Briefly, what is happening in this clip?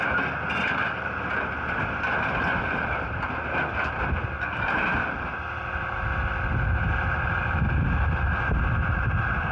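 Metal baler and grapple material handler running, their hydraulics giving a steady high whine.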